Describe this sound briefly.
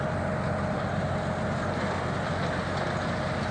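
Long-reach demolition excavator's diesel engine and hydraulics running steadily under load, with a steady whine on top.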